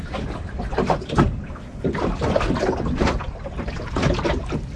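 A flathead flapping on a boat's carpeted deck: irregular soft thumps and slaps, with a sharper knock near the end, over a steady low rumble.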